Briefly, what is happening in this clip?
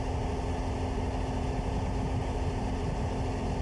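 Honda Transalp V-twin motorcycle engine running steadily at cruising speed, with wind rushing over the microphone.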